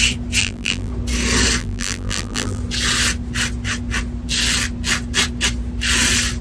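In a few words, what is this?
safety razor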